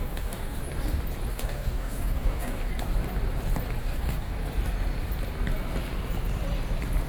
New Taipei City, Taiwan - Train station and underground mall
Banqiao District, New Taipei City, Taiwan